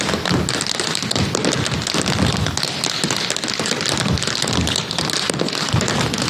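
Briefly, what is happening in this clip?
Tap shoes of a group of tap dancers striking the stage floor, many quick metal taps running together in a dense, rapid rhythm.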